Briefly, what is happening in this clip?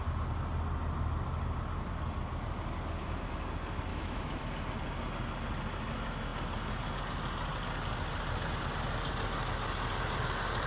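Diesel engine of a 2001 International 2574 Vac-Con sewer vacuum truck idling steadily.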